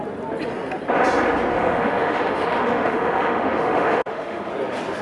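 Indistinct voices of a crowd of people talking, with no words clear, growing louder about a second in. The sound breaks off abruptly nearly four and a half seconds in, then the chatter resumes more quietly.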